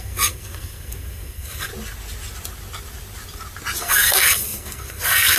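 Paracord swishing and rubbing as the strands are handled and drawn through a knot on a jig, with two louder drawn-out swishes about four and five seconds in.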